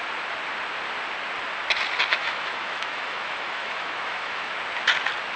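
Steady hiss from the trail camera's microphone, with two short clusters of sharp clicks or taps, one about two seconds in and another about five seconds in.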